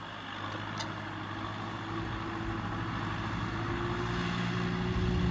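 Kubota M6040SU tractor's diesel engine running steadily as it drives a trailer across a field, growing gradually louder as it comes nearer. A short thump sounds just before the end.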